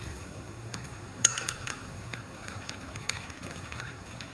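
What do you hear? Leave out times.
A metal spoon stirs thick yogurt in a glass bowl, with soft scrapes and small clinks against the glass.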